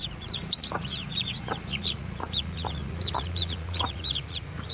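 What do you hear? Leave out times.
Newly hatched chicks peeping in a rapid, continuous stream of high cheeps, with the broody mother hen's short, sharp clucks among them.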